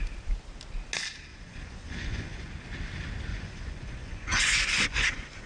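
Walking through tall dry grass: stems rustle and brush against the body-worn camera, loudest in a burst near the end. One single sharp crack about a second in is the loudest sound.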